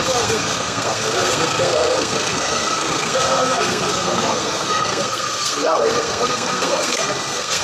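Murmur of a large outdoor crowd, many people talking at once at a distance, over a faint steady hum. A single nearer voice stands out briefly about five and a half seconds in.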